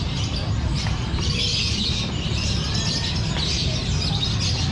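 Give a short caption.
Many caged songbirds chirping and twittering together in a dense, continuous chorus, over a low background rumble.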